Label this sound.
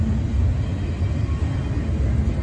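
freight train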